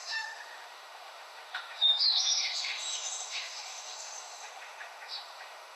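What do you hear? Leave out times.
A songbird singing.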